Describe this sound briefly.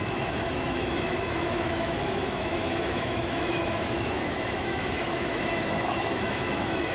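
Freight train of autorack cars rolling past at speed, a steady loud rumble and rattle of wheels on rail with high, steady squealing tones from the wheels running through it.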